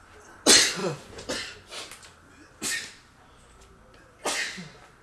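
A man sneezing three times, the first about half a second in and the loudest.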